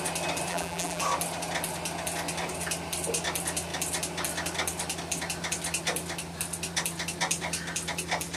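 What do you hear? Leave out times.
Indoor spin bike pedalled flat out in a sprint: faint, rapid, light clicking and ticking over a steady low hum.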